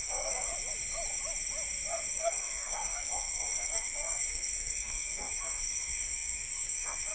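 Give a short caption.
Night insect chorus of crickets and cicadas, a steady high-pitched trilling in several layers, with distant dogs barking.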